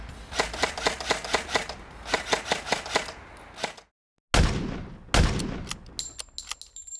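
Rapid full-auto firing of an S&T Type 64 airsoft electric gun, a quick uneven run of sharp cracks that stops about three seconds in. After a short silence come two loud bangs under a second apart, followed by a few clicks and short metallic pings that die away.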